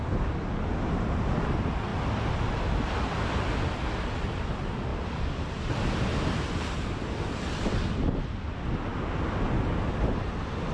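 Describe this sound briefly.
Large waves surging and breaking on the Lake Michigan shore after a storm, under steady wind rumbling on a bare action-camera microphone.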